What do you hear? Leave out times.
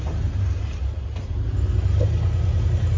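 Engines of rock-crawling buggies running at low, crawling speed over boulders, the throttle swelling and easing as they climb.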